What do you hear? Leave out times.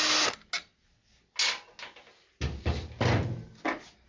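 Small cordless impact wrench running freely at a steady pitch without hammering.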